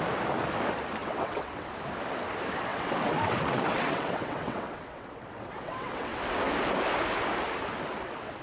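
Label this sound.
ocean waves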